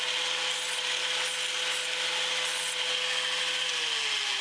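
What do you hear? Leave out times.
Angle grinder running at steady speed, its disc grinding burrs off the cut edges of galvanized steel profile with a steady rasping hiss.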